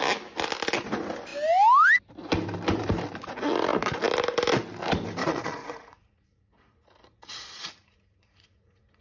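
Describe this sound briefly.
Slime being worked out of a rubber balloon.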